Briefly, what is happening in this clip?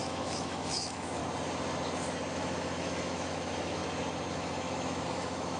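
A fishing boat's engine running steadily, a low, even drone with a fixed pitch.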